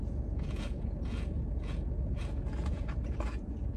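Chewing a crispy breaded pickle fry: about half a dozen irregular crunches over a low steady hum.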